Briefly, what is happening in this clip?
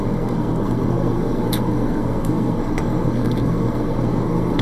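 Close-miked eating: chewing and wet mouth sounds, with a few short, sharp clicks of a metal fork against the plate as the meat is cut, over a steady background hum.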